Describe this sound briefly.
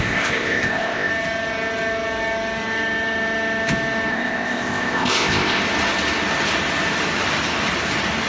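Automatic horizontal hydraulic baler running, a steady machine hum with several whining tones.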